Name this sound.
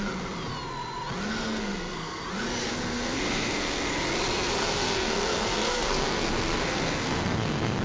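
ducted fan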